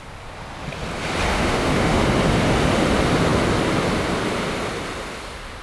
Sound of the waves
Binaural recordings
Zoom H4n+ Soundman OKM II + Rode NT4
Hualien County, Hualian City, 花蓮北濱外環道, 24 February 2014